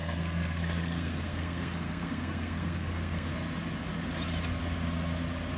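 Kubota combine harvester's engine running steadily, a constant low drone with no change in pitch.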